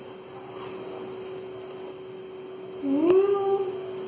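A child's short closed-mouth "mmm" while tasting food, rising in pitch about three seconds in, over a steady faint hum.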